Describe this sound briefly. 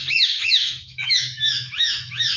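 Indian ringneck parakeet calling at close range.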